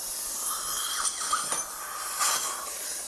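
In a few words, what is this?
dental drill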